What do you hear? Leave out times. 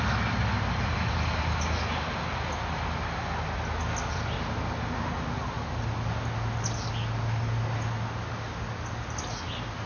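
Rural outdoor ambience: a low rumble of light road traffic that swells and eases, with scattered short, high bird chirps over it.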